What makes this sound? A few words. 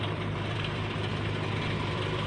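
truck engine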